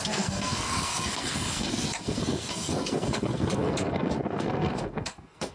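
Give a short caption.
Hand hammer striking a red-hot steel bar on a railway-rail anvil, a run of sharp metallic blows over a noisy background.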